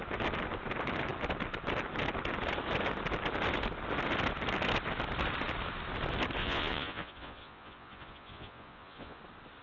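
Strong storm wind buffeting the camera microphone, with breaking surf behind it. About three quarters of the way through it drops suddenly to a much quieter, steady wind noise.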